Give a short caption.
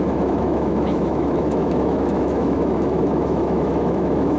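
Steady cabin noise inside an Airbus A320-216 in flight: a constant rush of airflow over the fuselage and the low hum of its CFM56 engines, unchanging throughout.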